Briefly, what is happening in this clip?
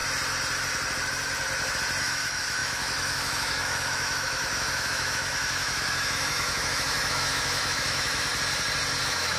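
Suzuki SX800R portable engine generator running steadily at an even speed.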